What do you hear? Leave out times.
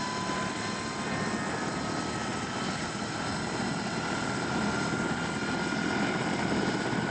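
Bell 412-type twin-turbine helicopter starting up.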